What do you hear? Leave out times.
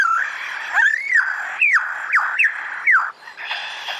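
Superb lyrebird singing at close range: a rapid, loud run of sweeping whistled notes that rise and fall, over a continuous harsh, scratchy undertone.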